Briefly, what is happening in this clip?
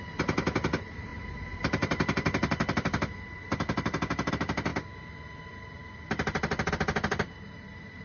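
Steady Black Hawk helicopter turbine and rotor noise with a constant high whine.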